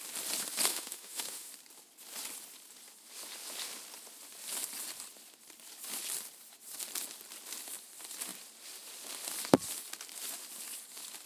Walking through dry bushes